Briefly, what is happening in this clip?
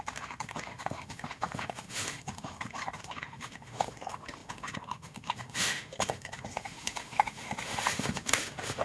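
A bulldog eating chicken and rice from a plastic tub: a dense, irregular run of wet chewing and smacking with many sharp clicks and knocks.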